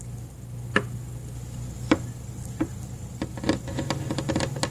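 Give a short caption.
Fingernails tapping and scratching on the camera close to the microphone. A few single clicks come first.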